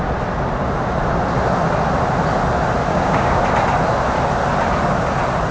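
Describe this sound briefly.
Steady road traffic noise, a continuous rushing hum that swells and eases a little.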